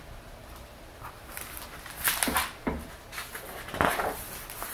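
A few brief, faint rustles and soft taps of a hardcover picture book's paper pages being handled and turned.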